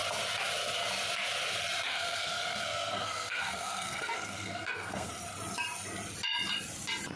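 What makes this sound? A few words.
frying chicken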